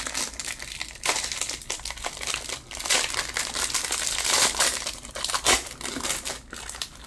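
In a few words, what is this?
plastic wrapper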